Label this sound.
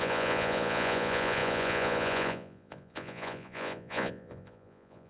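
impact wrench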